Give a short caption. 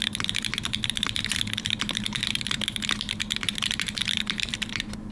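Continuous fast typing on a Palmetto mechanical keyboard with lubed and filmed Gateron CJ linear switches, an aluminium plate and GMK Space Cadet keycaps. The keystrokes come in a dense stream.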